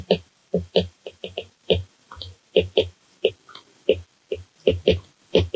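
Stylus tip tapping on an iPad's glass screen during handwriting: an uneven run of short, sharp taps, about three or four a second.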